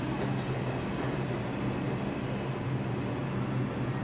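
R142 subway train standing at a station platform: a steady low hum and rumble from the train. Two brief high beeps come near the end.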